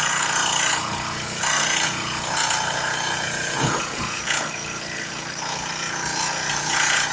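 Small homemade brass HHO engine spun by its electric starter motor, a steady mechanical whir and rattle that swells louder a few times. The ignition is not sparking, so the engine is turned by the starter and does not fire.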